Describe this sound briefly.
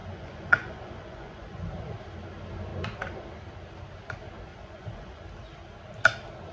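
Spatula knocking against a glass baking dish while spreading custard.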